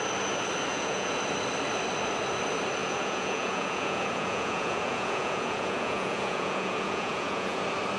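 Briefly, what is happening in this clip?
Tohoku Shinkansen train (an E6 Super Komachi coupled to an E5 Hayabusa) rolling slowly into the station on curved track.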